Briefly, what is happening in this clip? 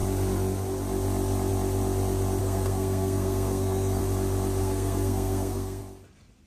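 Mains-powered electric machine humming steadily.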